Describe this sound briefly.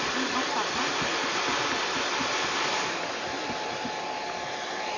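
Handheld hair dryer blowing steadily on a toy poodle's coat.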